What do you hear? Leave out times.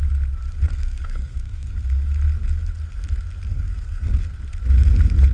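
Engine of the heavy snow-plowing machine carrying a 16-foot Ebling back blade, running steadily under load with a deep rumble and a steady high whine.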